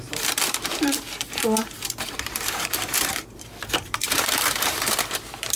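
Paper food liner crinkling and rustling, with irregular light clicks of tongs and a disposable takeout box being handled as a bread roll is packed into it.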